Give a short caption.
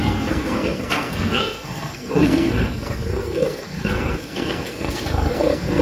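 Pigs, young breeding sows in their pens, grunting and calling, the calls overlapping one another without a break.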